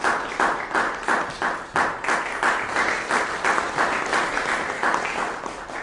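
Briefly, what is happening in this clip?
Audience applauding.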